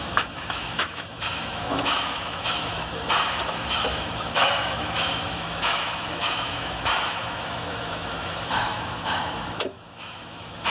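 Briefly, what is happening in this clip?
Plastic wiring connectors and harness being handled behind a car's dash radio: irregular scraping and rustling with a few small clicks as the connector locks are gripped and released, over a steady low hum.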